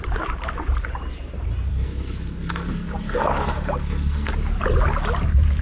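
Kayak paddling on calm water: small splashes and drips from the paddle blades, with a few low thumps near the end.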